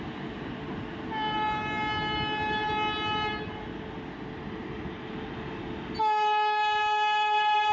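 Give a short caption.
Electric train horns sounding over the running noise of trains.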